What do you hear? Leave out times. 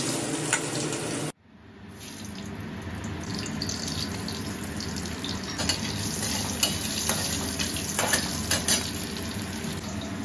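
Hilsa fish head frying in hot mustard oil in an aluminium kadai: a steady sizzle.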